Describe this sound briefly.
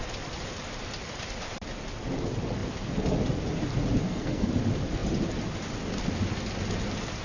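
Steady heavy rain hissing.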